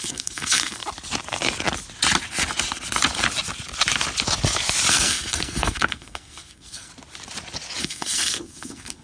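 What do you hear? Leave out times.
Paper documents and plastic binder sleeves being handled.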